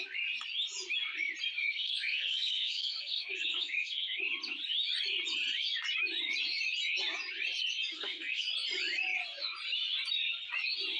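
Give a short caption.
A busy chorus of birds chirping without a break.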